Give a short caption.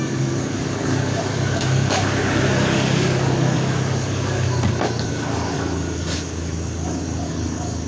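Rural yard ambience.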